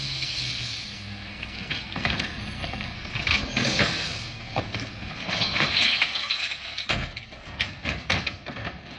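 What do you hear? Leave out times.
Mack LE rear-loader garbage truck's diesel engine running.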